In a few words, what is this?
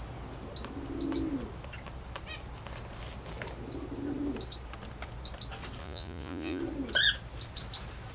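birds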